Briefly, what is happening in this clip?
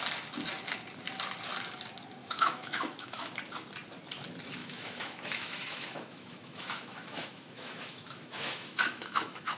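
Potato chips being crushed and crumbled by hand: a run of irregular crunches and crinkles, with a few sharper cracks.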